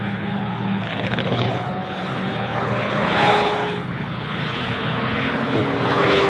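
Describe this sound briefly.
Porsche 911 GT3 RS sports cars' naturally aspirated flat-six engines running hard on a race track, the engine note climbing steadily.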